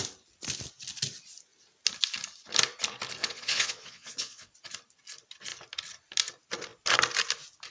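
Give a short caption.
Ice chunks in a plastic tub being stirred into lye with a spatula, making an uneven run of clicks, knocks and scrapes.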